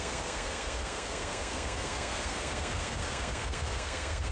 4th Aug 2022 - New Brighton beach on a Windy Day at Flood Tide
The sound of waves on a flat beach during flood tide on a windy day.
Recorded at New Brighton beach in the Mersey Estuary on the Wirral peninsular.
Long waves can be heard sweeping across flat sand towards my position with distant larger waves breaking on a sandbank further out. The tide is coming in, and by the end of the recording the water is a few inches deep around me. There was a strong breeze whipping up the waves in the estuary, but the zoom dead cat seems to do a good job of minimising the wind noise.
Recording Date - 2022/08/04 - @12:50
recording equipment - Zoom H6 (40% gain)>XYH6 mic (120°) + Zoom dead cat wind screen
Weather - sunny 16°C - North-Westerly wind (strong breeze)
Post processing
Low cut - 72 Hz (12 db)
High Shelf - 1800 hz - 3 db
Normalised to -3 dbfs
Fade in/out (3 secs)
Beach, Estuary, Flood, H6, Liverpool, Mersey, Ocean, Sea, Tide, Water, Waves, Wind, Windy, XY